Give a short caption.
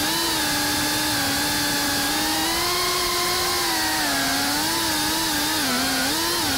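FPV racing quadcopter's electric motors and propellers whining, recorded on board; the pitch rises and falls constantly with the throttle.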